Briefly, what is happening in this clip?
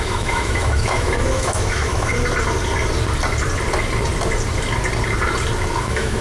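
A thin stream of tap water trickling onto a stainless steel sink, with irregular small drips and ticks over a low steady hum.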